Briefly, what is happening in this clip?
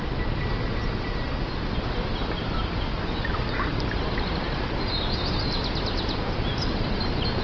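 Steady, quiet outdoor background noise with faint birdsong: short repeated whistles and chirps that come and go.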